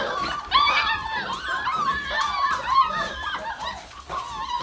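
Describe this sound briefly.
A litter of young Briard puppies whining and yipping together in many overlapping high-pitched calls.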